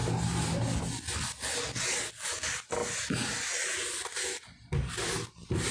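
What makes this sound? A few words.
rubbing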